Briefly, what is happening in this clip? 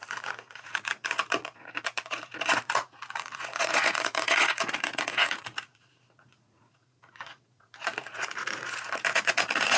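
A small cardboard package being slit open with a utility knife and its card sleeve pulled apart: scattered clicks and scrapes of card.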